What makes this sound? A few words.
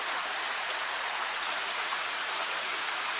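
stream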